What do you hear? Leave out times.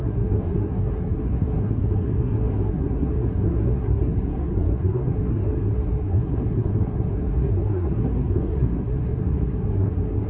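Loud, steady engine rumble of a jet airliner in flight, heard inside the cabin by a window seat, deep and unchanging.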